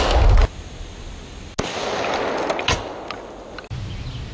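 Sharp cracks of a modified SKS rifle firing 7.62x39 steel-jacketed rounds at a test armor plate: the ringing tail of one shot at the start, then two more sharp cracks about a second apart near the middle, each with a brief echo.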